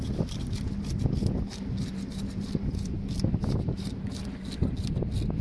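Knife scraping scales off a fresh fish on a boat's wooden deck, in quick repeated strokes, several a second, over a steady low rumble and hum.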